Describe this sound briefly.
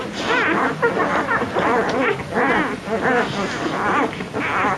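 A litter of nursing puppies squeaking and whimpering nonstop with many short, overlapping high squeaks as they jostle for teats.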